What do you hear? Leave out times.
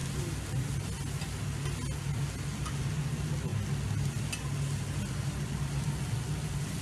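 Kobe beef steak sizzling steadily on a steel teppanyaki griddle, with a couple of sharp clicks as the chef's knife and spatula touch the griddle.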